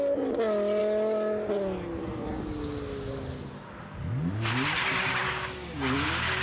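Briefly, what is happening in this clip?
Several performance BMW M cars accelerating hard in turn, their engine notes rising and dropping again and again as they rev up through the gears.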